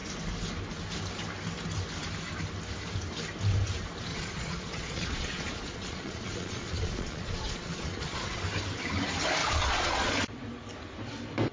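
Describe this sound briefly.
Kitchen tap running onto peeled garden eggs in a plastic colander in the sink as they are rubbed and rinsed by hand.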